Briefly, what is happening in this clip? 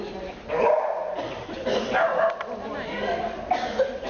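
A border collie barking as it runs an agility course, mixed with a person's voice.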